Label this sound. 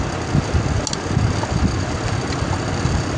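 metal tapping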